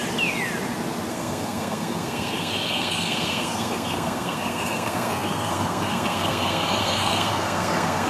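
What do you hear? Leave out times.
Backyard songbirds singing.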